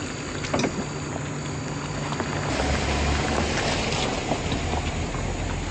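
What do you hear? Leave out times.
Engines of a Jeep Wrangler JK and a Toyota 4Runner running at a slow crawl over a rutted, muddy gravel track.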